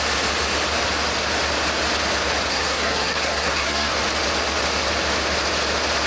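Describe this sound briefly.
Tractor engine running steadily under load, driving a PTO-powered grain conveyor, with maize rushing through the auger into a rail hopper wagon. It is a continuous low hum under an even rushing noise, unchanged throughout.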